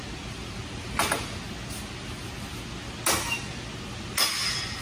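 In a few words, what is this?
steel pivot arm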